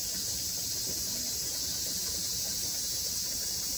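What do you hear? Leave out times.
Chorus of cicadas: a steady, unbroken high-pitched drone.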